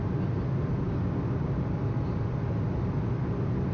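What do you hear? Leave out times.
Steady cabin drone of an Embraer E190 airliner in flight, its two CF34 turbofans and the airflow heard from inside the passenger cabin, with a faint steady whine above the low rumble.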